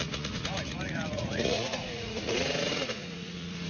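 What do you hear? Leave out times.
Vehicle engines running at a dirt racetrack, with a steady low hum throughout.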